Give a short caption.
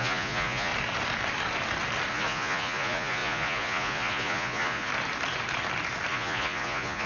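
Studio audience applauding steadily.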